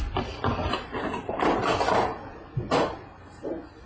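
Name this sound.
card pack wrapper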